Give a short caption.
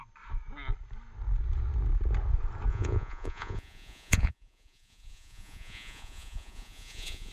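Snowboard sliding over snow with wind buffeting the GoPro's microphone.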